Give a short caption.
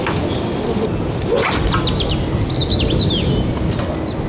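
A carp rod being cast.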